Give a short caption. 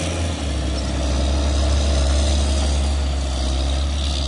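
John Deere 670G motor grader's diesel engine running steadily under load with a deep low rumble as it pulls its blade through loose gravel. The level swells and eases slightly a few times.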